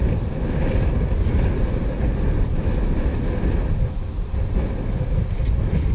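Wind blowing over the microphone as a steady low rumble, with the wash of choppy sea water beneath it.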